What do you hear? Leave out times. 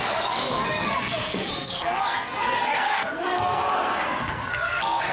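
Basketball game in a gymnasium: a ball bouncing on the court amid crowd voices and chatter echoing in the hall.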